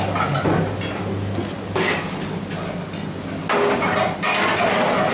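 Pots, pans and metal utensils clattering, with a loud clang just before three and a half seconds in and a busy run of clattering after it.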